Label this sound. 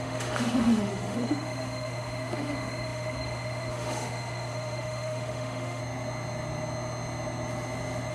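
hum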